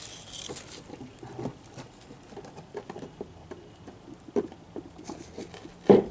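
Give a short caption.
A fork and chopsticks poking and scraping through a cardboard box: irregular scratching and small taps.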